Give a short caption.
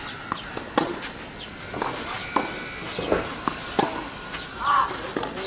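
Tennis rally on a clay court: repeated sharp pops of the ball struck by rackets, with ball bounces and footsteps on the clay between hits.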